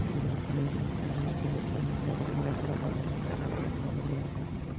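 Boat motor running steadily at speed, mixed with wind buffeting the microphone.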